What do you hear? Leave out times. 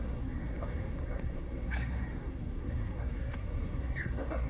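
A flock of rose-ringed parakeets feeding at close range.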